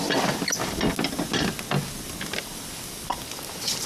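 Wood campfire crackling and popping in irregular clicks, busiest in the first two seconds, with one sharper pop a little after three seconds.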